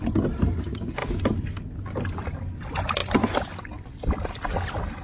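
Fishing gear knocking and clicking on a plastic kayak as a long-handled landing net is swung out, with a few short rushes of water splashing near the middle as the net and a small hooked Chinook salmon meet the water.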